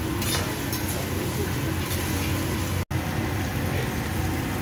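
Fried rice sizzling on a teppanyaki griddle while metal spatulas scrape and chop it, over a steady low rumble. The sound drops out for an instant about three seconds in.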